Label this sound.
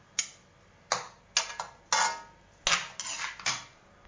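spoon and pan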